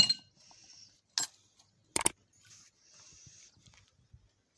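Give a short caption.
Hand hammer striking a steel punch held against the crankshaft assembly of an 8 hp R180 diesel engine.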